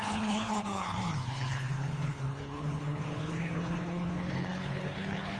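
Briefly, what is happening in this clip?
Engines of old banger-racing cars running hard on a dirt track, several at once.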